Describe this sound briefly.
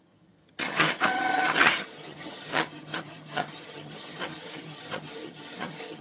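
Canon PIXMA MG2522 inkjet printer printing a page.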